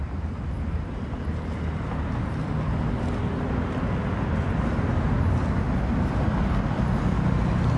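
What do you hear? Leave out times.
Road traffic noise: a steady rush of passing vehicles that grows gradually louder.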